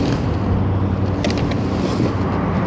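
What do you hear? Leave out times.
A steady low mechanical hum, like an engine or machinery running nearby.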